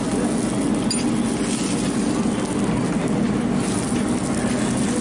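Steady low rumble and hiss of a busy street-food dosa griddle station, unchanging throughout.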